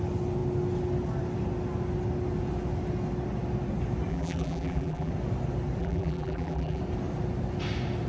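Steady low hum and rumble of refrigerated freezer cases and store ventilation, with a constant mid-pitched tone running through it. Two brief swishes come about halfway and near the end.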